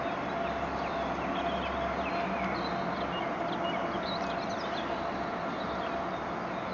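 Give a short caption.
Steady outdoor background hiss with a faint constant hum, and many short, faint high chirps scattered through it.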